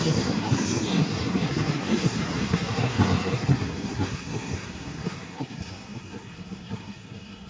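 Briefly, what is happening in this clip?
Freight train of tank wagons rolling past.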